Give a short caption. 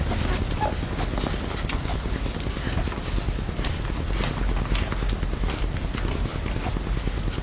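Three-week-old Tibetan terrier puppies suckling at their mother's teats: faint, irregular wet clicks and smacks from their mouths.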